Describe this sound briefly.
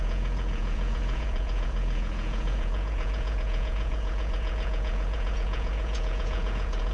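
Pinzgauer 716 army truck's engine running steadily, heard from inside the cab, as the truck creeps forward in first gear so that the vacuum-operated rear differential lock can engage.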